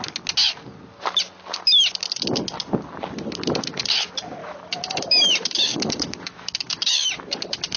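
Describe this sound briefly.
Arctic terns giving harsh, rapid chattering alarm calls overhead, broken several times by drawn-out screeches, as they dive-bomb an intruder at their nesting colony.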